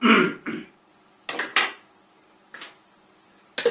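A ladle and glass jars clattering as the vinegar mother is lifted out of a large jar of pomegranate vinegar. Five or so short, separate knocks and clinks, the loudest about a quarter second in.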